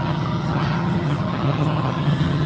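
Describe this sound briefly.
JetCat turboprop engine and five-blade propeller of a 1:3 scale Grob G 120TP model plane in flight.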